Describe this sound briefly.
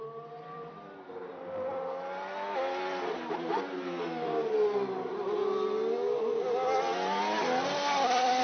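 Renault E-Tech 19 turbocharged V6 hybrid power unit of a McLaren MCL34 Formula 1 car, revving up and down as the car brakes, shifts gears and accelerates through corners. Its pitch falls and rises several times, with sudden steps at the gear changes.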